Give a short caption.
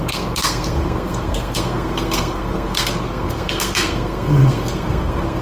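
Eating and handling noises: scattered sharp clicks and crackles at the table.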